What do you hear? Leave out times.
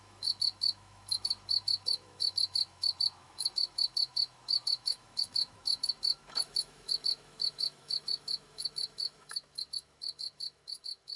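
Male black field cricket singing.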